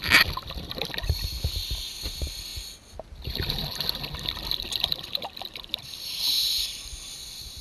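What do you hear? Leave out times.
A scuba diver breathing through a regulator underwater.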